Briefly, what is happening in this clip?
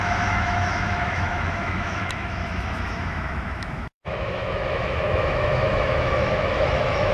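Electric passenger trains running across a high brick railway viaduct: a steady rumble and rush of wheels on rail with a faint steady whine.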